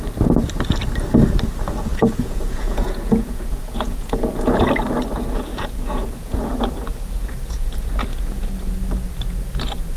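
Underwater handling of a cardboard pasty tray, heard through a hydrophone: water swishing with a handful of sharp knocks, the loudest about half a second in, over a steady low hum.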